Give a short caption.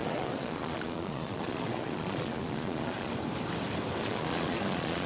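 Ocean surf breaking and washing up a sandy beach in a steady rush.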